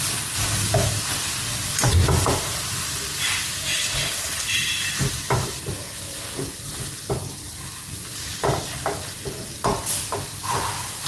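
Noodles and seafood stir-frying in a nonstick wok: a soft, steady sizzle under irregular scrapes and taps of a silicone spatula tossing the food, with one louder knock about two seconds in.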